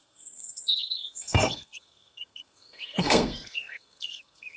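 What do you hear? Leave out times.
Miniature clay bricks clacking as they are handled.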